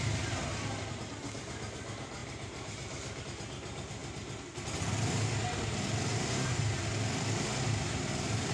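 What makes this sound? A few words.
motorcycle engine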